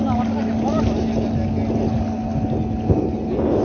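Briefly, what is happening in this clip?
Steady drone of a boat engine running on the water, with wind and the wash of the sea, and a few brief voices about a third and half way through.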